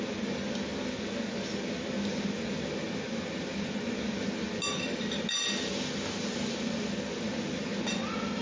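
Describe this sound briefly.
A fork and a metal skewer clinking against a plate as grilled kebab pieces are pushed off the skewer.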